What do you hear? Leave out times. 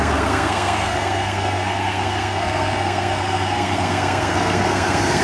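Rába 250 tractor's diesel engine running steadily under load, pulling a tillage implement, heard from a distance.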